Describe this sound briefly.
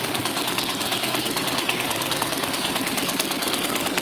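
2011 Harley-Davidson Dyna Fat Bob's 96-cubic-inch V-twin idling steadily through its aftermarket Vance & Hines exhaust, with a rapid, even firing pulse.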